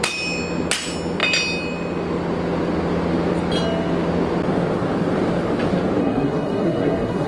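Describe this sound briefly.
Blacksmith's hammer striking red-hot steel plate on an anvil in runs of quick ringing blows, with pauses between the runs. A gas forge burner runs with a steady low roar underneath.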